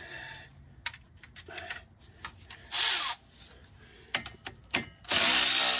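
Power tool run in two short bursts, about two and a half seconds in and again near the end, spinning out a large strut bolt that has already been broken loose with a breaker bar. Sharp metal clicks of the tool and socket fall between the bursts.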